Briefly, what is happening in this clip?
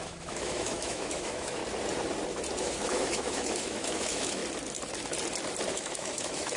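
Plastic toy trucks rolling over rough concrete, their wheels and loaded bodies giving a steady rolling rattle with many small clicks.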